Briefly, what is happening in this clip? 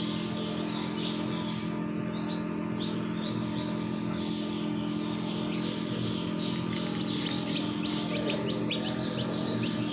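Newly hatched chicken chicks peeping.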